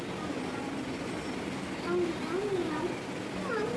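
A few short wavering voice-like calls over a steady background hum, the last rising near the end.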